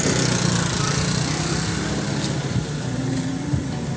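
A small engine running steadily nearby, a constant drone with no change in speed.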